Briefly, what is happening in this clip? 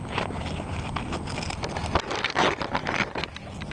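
Velcro on a scuba BC vest's alternate-air-source holder being peeled apart.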